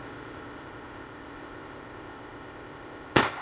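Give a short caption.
AEA Zeus .72 calibre pre-charged pneumatic air rifle firing a single shot.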